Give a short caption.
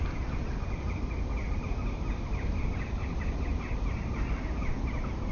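Outdoor ambience of steady wind rumble with a few short, high bird calls that drop in pitch.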